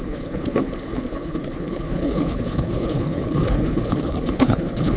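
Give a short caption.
Wind rushing over an action camera's microphone, with tyre and road noise, on a road bike riding at about 40 km/h in a race bunch.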